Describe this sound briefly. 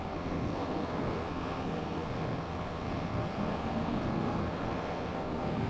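Light aircraft's engine and propeller running steadily in cruise, heard loud from inside the cabin as a constant low-pitched drone.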